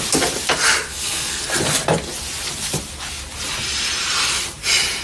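A few light knocks and clicks, then a soft rubbing: handling and movement noise close to a phone's microphone.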